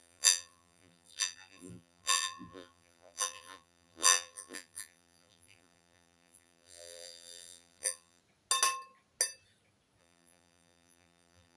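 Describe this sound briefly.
Metal spoon and fork clinking and scraping against a ceramic bowl of noodles: many irregular sharp clinks, each with a short ring.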